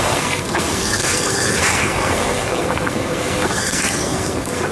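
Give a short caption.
Waterfowl calling.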